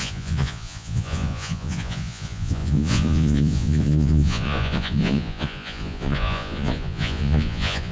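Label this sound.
footsteps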